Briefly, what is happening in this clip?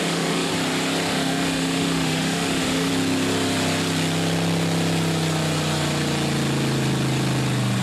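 Mud-bog pickup truck engines under heavy throttle as the trucks churn through a mud pit.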